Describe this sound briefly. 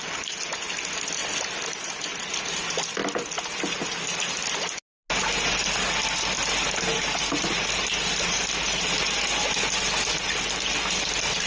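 Steady rush of running water and rain over wet concrete, with a few light knocks as rubber toy animals are picked up and set down.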